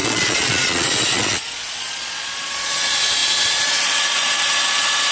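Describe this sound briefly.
Angle grinder with a cutting disc grinding a shallow groove into the steel shell of a refrigerator's hermetic compressor, a steady, loud grinding.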